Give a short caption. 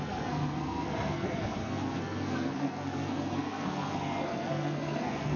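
Steady rush of falling water with a low hum underneath, from the indoor waterfalls of a dark boat ride.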